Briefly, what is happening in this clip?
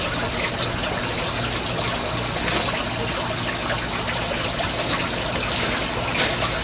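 Water trickling and splashing steadily in an aquaponics grow bed of lava rock, with a few light clicks as rocks are shifted by hand.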